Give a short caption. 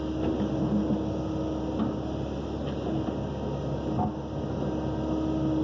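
Kobelco SK135SR compact-radius excavator running steadily on its diesel engine while it works the boom and bucket.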